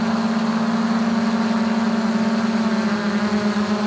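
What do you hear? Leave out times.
DJI Mavic 2 quadcopter's motors and propellers humming loud and close, heard from a camera mounted on top of the drone.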